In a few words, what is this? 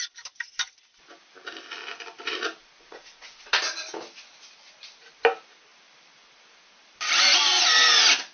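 cordless drill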